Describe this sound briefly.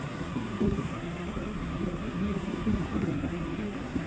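JCB 535-140 telehandler's diesel engine running steadily while its hydraulics raise and extend the telescopic boom.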